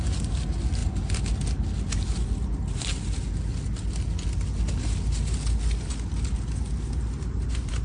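Scattered light crackles and clicks of dry grass and litter being handled with a grabber, over a steady low rumble; a slightly sharper click comes about three seconds in and another near the end.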